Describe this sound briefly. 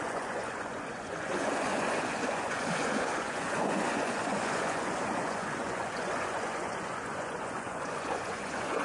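Ocean waves.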